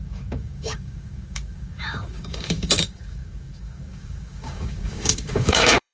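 Light clicks and taps of costume jewelry and a small metal tool being handled on a cloth-covered tabletop, a few scattered ones and a quick cluster near the end, then the sound cuts out abruptly.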